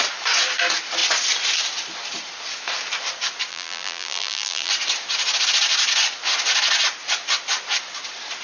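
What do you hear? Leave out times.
Gloved hands rubbing antique stain into a thick leather strap: faint scratchy rubbing and wiping.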